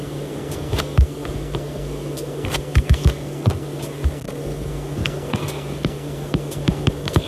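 A stylus tapping and stroking on an iPad's glass screen while drawing, heard as irregular sharp clicks with a few louder knocks, the biggest in the first half. A steady low hum runs underneath.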